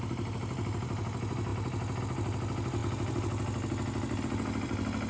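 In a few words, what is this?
motorcycle engine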